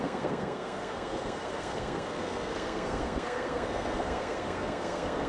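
Steady low rumble of the RORO cargo ship Daiichi Haru Maru under way, mixed with wind on the microphone.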